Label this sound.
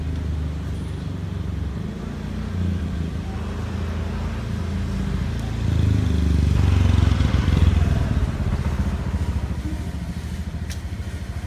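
vehicle engine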